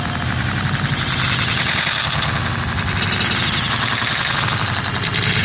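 Dense, continuous crackling rattle from a handheld phone's microphone during walking, with soft hissing scuffs of running shoes on gritty concrete swelling every couple of seconds.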